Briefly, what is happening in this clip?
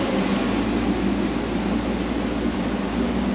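Camaro V8 on a chassis dyno after a pull.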